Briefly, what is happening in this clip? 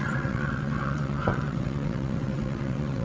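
Steady low mechanical hum, unbroken throughout.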